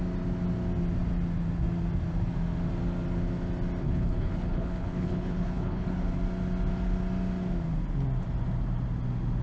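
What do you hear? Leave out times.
BMW M240i's 3.0-litre turbocharged inline-six (B58) running at steady part-throttle revs.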